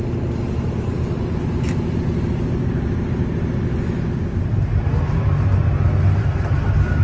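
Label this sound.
wheel loader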